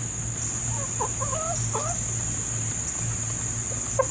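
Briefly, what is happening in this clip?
Chickens clucking as they peck at feed.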